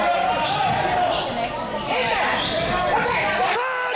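Basketball game sounds in a gym: the ball bouncing on the hardwood court and sneakers squeaking, under spectators' voices calling out.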